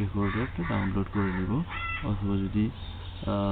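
Narrator speaking Bengali in short phrases, ending in one long held, level-pitched vocal sound near the end, over a steady low hum.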